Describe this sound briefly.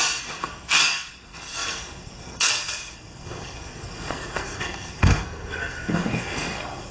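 Hand tools and metal engine parts clinking and knocking during disassembly of a small generator engine: scattered light clicks and rattles in small clusters.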